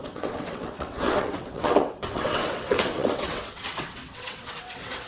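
Someone rummaging for screws, with irregular rustling and small clinking and clattering of handled hardware.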